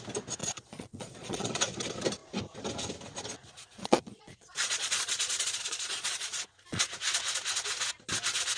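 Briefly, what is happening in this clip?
Hand sanding of a wooden wheel's coated face with a sanding block, in runs of quick back-and-forth scraping strokes. A few sharp knocks come in between.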